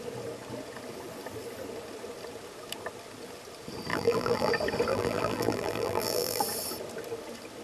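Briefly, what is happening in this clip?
Scuba breathing underwater through a demand regulator.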